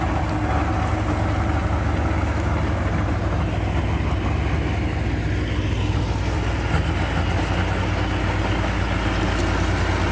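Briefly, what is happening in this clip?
Diesel farm tractor engine running steadily under load while plowing a flooded rice paddy.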